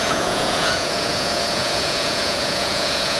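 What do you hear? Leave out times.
Thorax hexacopter's six Multistar Elite 2204 2300KV brushless motors driving Gemfan 5030 three-blade props: a steady buzzing whine of several close pitches over rushing air noise.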